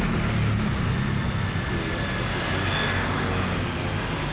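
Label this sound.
motor vehicle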